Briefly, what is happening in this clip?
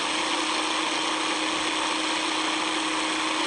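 Electric blender running in two bursts.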